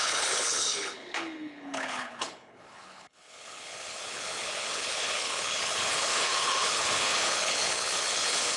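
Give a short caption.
Festool track saw cutting along a walnut slab, its motor running steadily under load.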